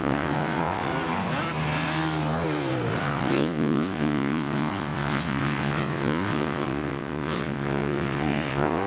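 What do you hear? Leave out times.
Motocross bike engines revving hard, their pitch sweeping up and down again and again as the riders accelerate, shift and back off around the track.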